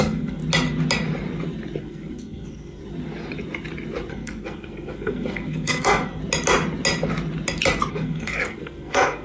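Metal spoon clinking against a ceramic bowl while scooping fruit salad. There are a few sharp clinks at first, then a quick run of clinks about six seconds in.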